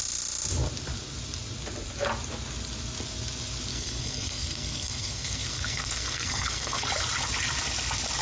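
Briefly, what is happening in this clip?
Finely ground bacon starting to sizzle in a wok, the hiss building gradually louder, with small ticks from the pan.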